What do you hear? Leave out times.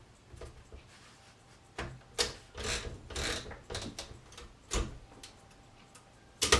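1913 Royal No. 5 standard manual typewriter: scattered clicks while paper is fed in and the platen turned.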